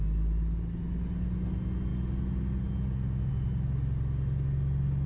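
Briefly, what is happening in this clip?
Cummins ISX diesel engine of a 2008 Kenworth W900L semi truck running on the road, a steady low drone heard from inside the cab.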